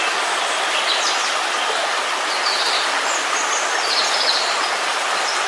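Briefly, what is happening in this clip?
Steady rushing of river water.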